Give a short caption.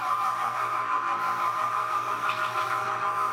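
Small Iwata Ninja Jet airbrush compressor running continuously.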